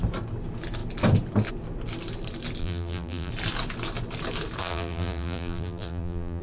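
Foil trading-card pack wrapper being torn open and crinkled by hand, a dense crackling rustle, after a cardboard hobby box is handled with a knock about half a second in.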